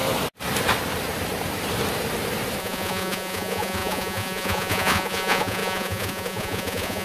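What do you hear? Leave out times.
Mountain stream water rushing steadily over rocks.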